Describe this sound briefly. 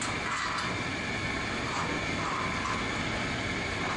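Light metallic clicks and knocks, about a dozen at irregular intervals, as a steel roller shaft is worked into a flange bearing on a steel machine frame and a nut is fitted by hand. A steady background noise runs underneath.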